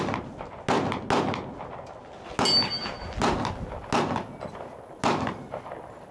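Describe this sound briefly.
A string of about ten gunshots in quick pairs and singles from a competitor shooting a 3-gun stage.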